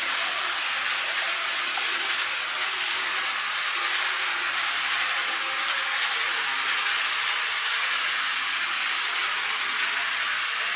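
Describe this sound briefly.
Model Seibu 30000 series train running along its track, its wheels and motor making a steady, high-pitched rolling hiss.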